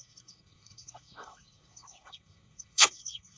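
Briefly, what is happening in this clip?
Grey francolin family foraging, with soft clucks and faint high chirps throughout. A few louder short calls slide in pitch, and there are three sharp clicks.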